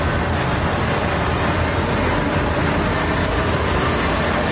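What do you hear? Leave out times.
Farm tractor diesel engines running steadily at idle close by, an even, unbroken engine noise.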